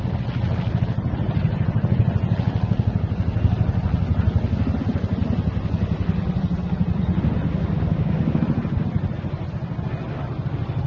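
Chinook tandem-rotor helicopters flying low overhead: a loud, fast, steady thudding of the rotor blades.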